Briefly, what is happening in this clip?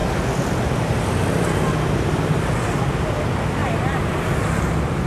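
Steady street traffic of motorbikes and cars passing on a busy road.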